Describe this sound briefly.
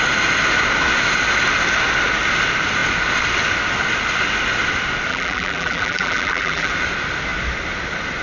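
Whitewater river rapids rushing around an inflatable raft, a steady rush that slowly eases as the raft comes out into calmer water.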